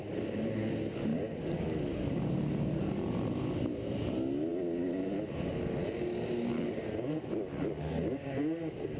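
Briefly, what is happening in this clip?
2003 Honda CR250R's single-cylinder two-stroke engine being ridden hard on a dirt motocross track, its pitch rising and falling over and over as the rider opens and closes the throttle through corners and jumps.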